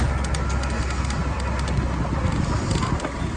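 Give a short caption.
Riding noise from an e-bike on a trail: a steady wind rumble on the microphone with scattered light rattles and clicks.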